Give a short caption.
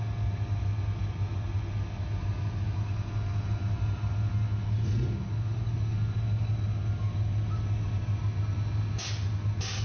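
Lowered pickup truck's engine idling steadily.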